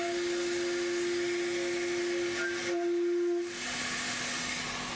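A flue pipe of a Midmer-Losh organ mixture stop, on 30 inches of wind pressure, sounds one loud steady note over a strong rushing hiss of wind at the pipe mouth while a pipe-cleaner mute is worked back in; the wind keeps trying to blow the mute away. A little under four seconds in, the strong note cuts out as the pipe is muted, leaving the hiss and a fainter lower tone.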